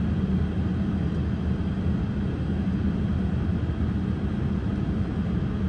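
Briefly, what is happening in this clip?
Steady cabin noise inside a Boeing 787-8 airliner: an even, low rush of engines and airflow that holds level throughout.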